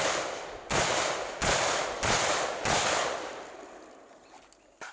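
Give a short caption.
M4-style 5.56 mm carbine fired semi-automatically.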